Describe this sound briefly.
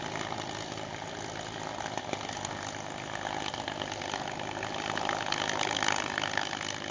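P-51D Mustang's Merlin V-12 engine running at low power while the fighter taxis, growing fainter as it moves away.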